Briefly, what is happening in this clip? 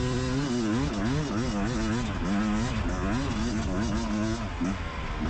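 Beta RR 250 Racing's single-cylinder two-stroke engine, fitted with an S3 high-compression head, under way on a dirt trail: its revs climb and drop again and again as the throttle is opened and closed.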